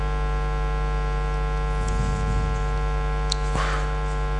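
Steady electrical mains hum: a low buzz with many evenly spaced overtones that holds unchanged throughout.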